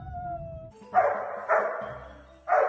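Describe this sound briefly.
A husky gives one short, drawn-out howl-like call that falls slightly in pitch.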